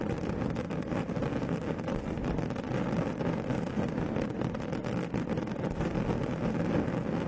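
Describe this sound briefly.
Daytime fireworks going off in an unbroken rapid barrage, a dense crackle and rumble of many small bangs with no pause.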